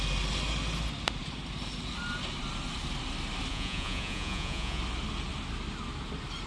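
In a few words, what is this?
truck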